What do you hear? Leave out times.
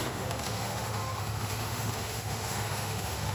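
Demolition derby cars' engines running together in a loud, steady low rumble.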